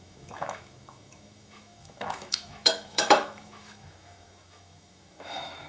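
Porcelain coffee cup and saucer: a few soft sounds, then several sharp clinks of china on china about two and a half seconds in, as the cup is handled and set down.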